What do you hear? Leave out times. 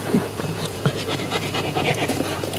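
A Shetland sheepdog bitch in labour panting, with scattered soft clicks and rustles as she moves on the towels.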